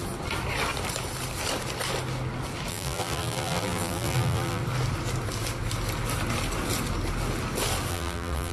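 Thin waterproof nylon of a Matador FreeRain32 packable backpack rustling and crackling as it is handled and lifted, with a few sharper clicks. A low steady hum runs underneath.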